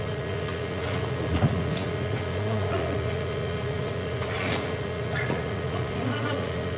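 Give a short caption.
A steady low hum with a steady higher tone above it, and scattered light knocks and clicks as insulated cold-room wall panels are pushed into place.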